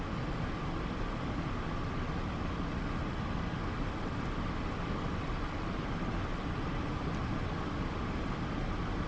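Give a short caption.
Steady cockpit noise of a Cessna Citation XLS business jet on final approach and landing: an even rush of airflow and engine sound, with a faint steady mid-pitched tone under it.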